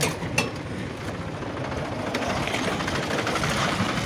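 A vehicle's engine running steadily as it drives along a dirt track, with a few clicks in the first second and the noise growing slightly louder about halfway through.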